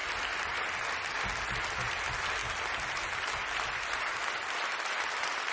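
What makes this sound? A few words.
applause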